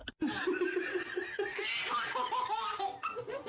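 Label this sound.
baby laughter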